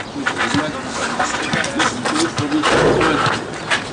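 Distant shouting and calling voices of players on an outdoor football pitch, with a few short sharp knocks and a louder rough burst about three seconds in.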